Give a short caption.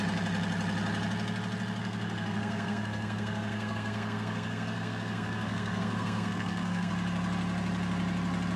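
Diesel engine of a Lima Model 65-T shovel's four-axle truck carrier, a Cummins 220, running steadily as the carrier drives slowly.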